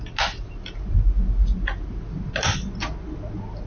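Small clicks and ticks of phone repair tools and an iPhone 8 being handled: two sharp clicks about two seconds apart, with a few fainter ticks between them.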